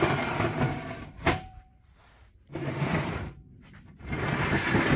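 An aluminium radiator scraping and rubbing against its metal mounting frame as it is lifted and worked loose, in three noisy stretches with a sharp clank about one and a half seconds in.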